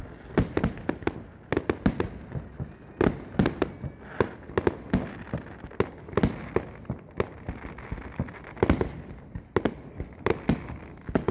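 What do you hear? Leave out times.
Aerial firework shells bursting in quick succession.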